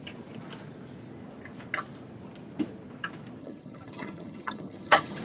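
Scattered, irregular clicks and taps in a quiet room, such as laptop keys and small handling noises, with a louder brief rustle about four and a half seconds in.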